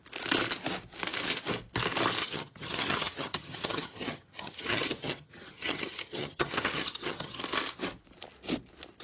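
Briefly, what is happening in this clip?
Fluffy slime being squeezed, pressed and pulled apart by hand, giving rapid runs of crackles and tearing sounds in bursts.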